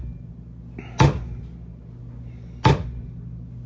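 Leather stamping tool struck with a maul, tooling a decorative border into cased (dampened) leather: four sharp strikes, a little over a second apart, each with a short ring.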